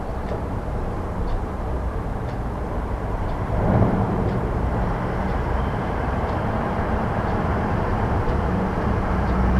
Hackney, UK - early morning on housing estate
London, Greater London, UK, 14 March 2012, ~07:00